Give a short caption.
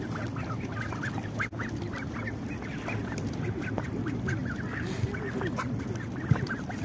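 A group of young mallards feeding on scattered grain, giving soft low calls, with many small clicks from their bills pecking among the stones.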